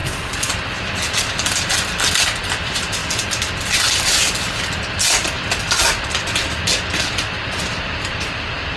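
A foil trading-card pack wrapper being crinkled and torn open by hand, as a run of irregular crackles. The densest stretch comes in the middle, followed by two sharp crackles. A steady low hiss lies underneath.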